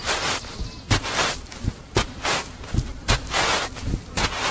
walking in beach sand
Walking on beach sand with variations of footsteps. Closed microphone technique used to capture sounds and focus on the steps and texture of sounds
walking, footsteps, steps, beach, OWI, sand